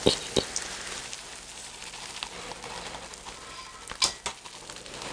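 Crusty bread shell of a giant cheese-filled bread ball being pulled apart by hand, with the crust crackling and tearing. There are two sharp crackles near the start and a louder burst of crackling about four seconds in.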